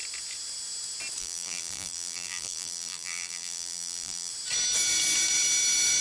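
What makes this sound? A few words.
CNC mill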